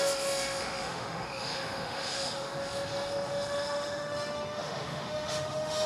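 Freewing MiG-29 RC jet's electric ducted fans whining steadily in flight. The pitch jumps up at the start, creeps slowly higher, then falls away near the end.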